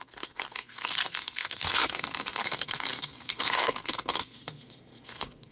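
Crinkly plastic wrapper of a Topps Archives baseball card pack being torn open and crumpled as the stack of cards is pulled out. The crackling comes in two louder spells, about one and a half and three and a half seconds in, then dies down to light handling near the end.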